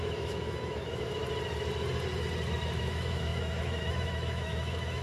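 Honda Gold Wing's flat-six engine idling steadily.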